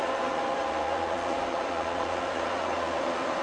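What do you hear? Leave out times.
Horizontal flow-wrap packaging machine running steadily: a constant mechanical whir with a few held whining tones from its drives.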